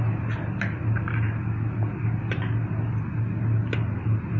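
A spoon scraping thick batter out of a steel bowl onto a steel plate, with three sharp clicks of spoon against steel about a second and a half apart, over a steady low hum.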